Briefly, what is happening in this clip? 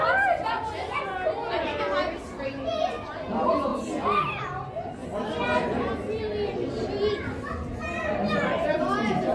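Children's voices chattering and calling out excitedly, overlapping with other visitors' talk, with the echo of a large indoor hall.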